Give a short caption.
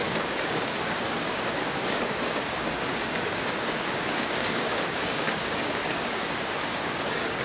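Heavy rain falling steadily: a dense, even hiss of drops.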